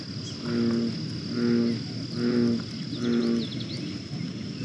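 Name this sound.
bullfrog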